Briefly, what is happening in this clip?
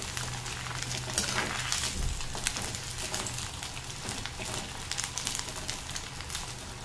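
Pieces of boiled wheat-dough batti deep-frying in hot ghee in a kadhai: a steady crackling sizzle with many sharp pops.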